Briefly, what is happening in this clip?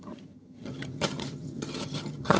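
Toys handled at close range in a wooden dollhouse.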